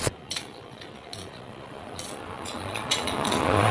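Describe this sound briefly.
Handling noise from a softbox's Bowens-mount speedring being turned over in the hands: rubbing and scraping.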